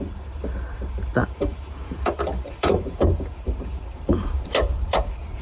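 A metal tool clicking and knocking against the rear roof-cover latch of a Mercedes W208 CLK convertible as the latch is worked open by hand: several sharp, irregular clicks.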